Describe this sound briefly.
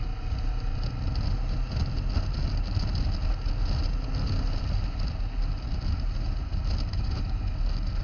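Motorcycle riding through slow freeway traffic: steady wind rush over the microphone with the engine and road rumble underneath, and no big changes.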